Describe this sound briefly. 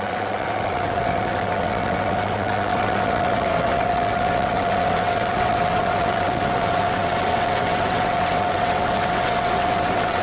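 Tractor engine running steadily as the tractor works a front-mounted vine pruning machine through a vineyard row, with a constant high whine over the engine hum.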